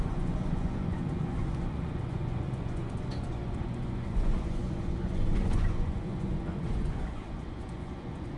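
Diesel engine of a MAN Lions City A21 NL323 city bus running, a steady low rumble heard from inside the passenger cabin, with a thump about five and a half seconds in.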